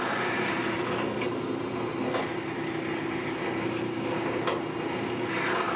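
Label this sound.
drill press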